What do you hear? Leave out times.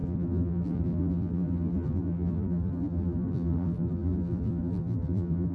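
Steady low rumble inside the passenger cabin of an N700 series Shinkansen running at high speed.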